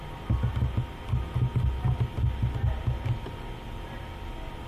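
A quick run of muffled low thuds from keys being typed on a computer keyboard, stopping after about three seconds, over a steady electrical hum.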